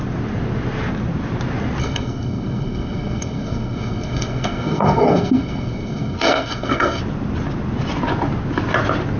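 Hard plastic clacking and knocking as PVC pipe and elbow fittings are handled and pushed together on a wooden plate. There is a flurry of knocks about halfway through, a sharp click just after, and a few lighter clicks near the end.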